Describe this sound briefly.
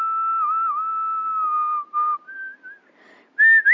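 A person whistling a tune with the lips: clear pure notes that step and glide up and down.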